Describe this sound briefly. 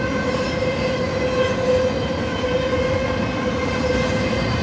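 Loaded double-stack intermodal well cars of a BNSF freight train rolling past: a steady rumble and rattle of steel wheels on rail. Over it sits a steady ringing tone with its overtones, held the whole time.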